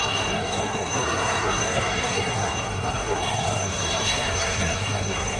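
Alouette III helicopter hovering low and close: the loud, steady whine of its Turbomeca Artouste turboshaft, several high tones held level, over the rumble of the turbine and main rotor.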